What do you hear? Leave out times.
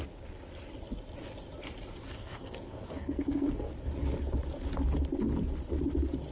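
Ride noise from a bicycle on a trail.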